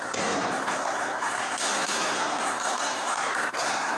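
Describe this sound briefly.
Table tennis ball clicking: a few sharp, irregularly spaced taps of the ball bouncing on a table and off a paddle.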